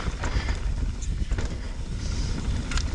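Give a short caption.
Mountain bike riding down a rocky dirt trail: knobby tyres rolling over dirt, rock slabs and dry leaves, with frequent clicks and knocks from the bike rattling over bumps, heard through a chin-mounted action camera with wind on its microphone.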